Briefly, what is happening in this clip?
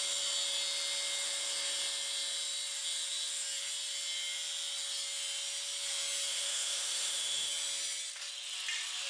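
Makita angle grinder with a thin cut-off wheel cutting through steel angle: the motor holds a steady whine while the grinding hiss of the wheel in the metal swells and eases several times as the cut goes on.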